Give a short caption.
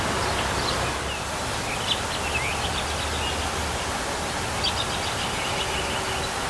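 Small songbirds chirping and calling in short, scattered notes.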